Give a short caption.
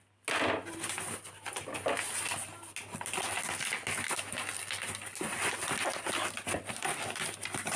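A cardboard shipping box being torn and pulled open by hand: irregular crackling, ripping and scraping of cardboard and packing tape.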